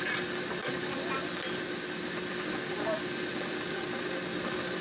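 Metal spoon stirring chicken adobo in an aluminium wok, knocking sharply against the pan about four times in the first two seconds. The sauce then simmers with a faint steady hiss.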